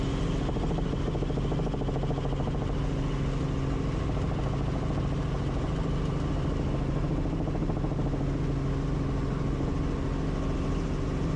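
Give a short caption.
Helicopter in flight, its engine and rotor running steadily and loudly, with several constant low hums under a noisy rush.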